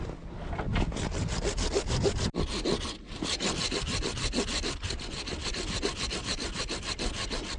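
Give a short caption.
Folding pruning saw cutting through a snow-covered tree branch with quick, even back-and-forth strokes.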